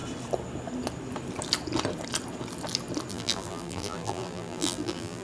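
A person chewing mouthfuls of khichuri eaten by hand, with faint scattered mouth clicks and smacks.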